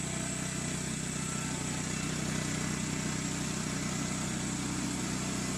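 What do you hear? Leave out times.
Woodland Mills HM122 portable bandsaw mill's gasoline engine idling.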